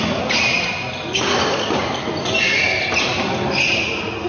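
Badminton rackets smacking the shuttlecock back and forth in a fast doubles rally, a string of sharp hits roughly every half second to second, over crowd chatter.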